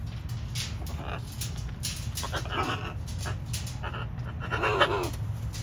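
A blue-and-gold macaw and a red macaw play-wrestling beak to beak, with quick clicks and taps throughout. Two short, raspy vocal grumbles come partway through and near the end, the second the louder.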